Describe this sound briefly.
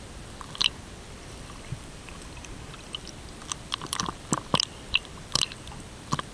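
Underwater clicking and crackling: sharp irregular clicks in clusters.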